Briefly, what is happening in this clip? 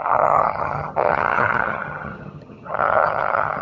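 A person breathing in and out through a homemade plastic gas mask that has no filter fitted: six loud breaths in three in-and-out pairs.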